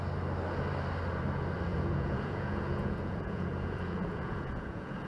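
A steady engine drone, a low even hum with a rushing noise over it.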